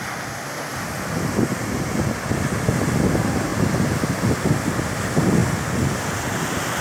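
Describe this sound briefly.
Sea surf breaking and washing up the beach, with wind buffeting the microphone.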